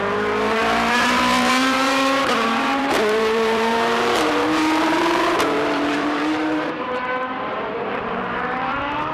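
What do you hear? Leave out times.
Rebellion R-13 LMP1 prototype's Gibson GL458 4.5-litre V8 accelerating hard through the gears.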